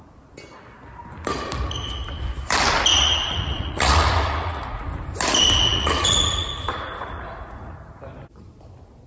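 Badminton rally: a series of sharp racket hits on the shuttlecock, about a second apart, echoing in a large gym, with short high squeaks of shoes on the wooden court between them. The hits stop a few seconds before the end as the rally finishes.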